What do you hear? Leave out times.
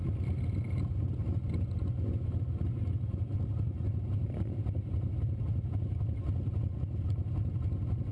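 Motorcycle engines running at low parade speed, heard from on the bike. The note is steady.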